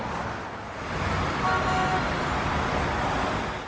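Road traffic noise: a steady rush of cars passing on a busy multi-lane road, swelling about a second in and easing off near the end.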